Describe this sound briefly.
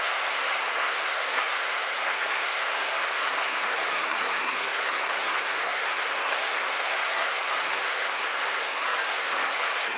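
Three-tiered waterfall running hard with snowmelt: a loud, steady rush of white water tumbling over rocks.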